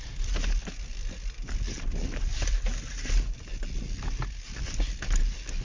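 YT Capra enduro mountain bike riding down a rocky dirt trail: tyres crunching over rock and gravel, with many quick rattles and clatters from the bike, over low wind buffeting on the helmet camera's microphone.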